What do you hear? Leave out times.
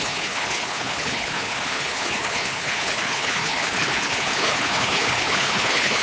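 Heavy rain pouring down steadily, with runoff streaming off the edge of a corrugated sheet roof.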